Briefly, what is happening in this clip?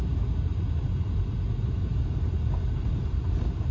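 Steady low rumble of a car driving over a rough gravel road, heard from inside the cabin, with a few faint clicks and knocks.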